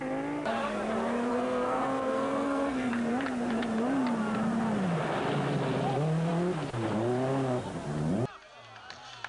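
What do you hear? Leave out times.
Rally cars driven flat out on gravel stages, engines revving up and falling back through gear changes. There are several separate passes.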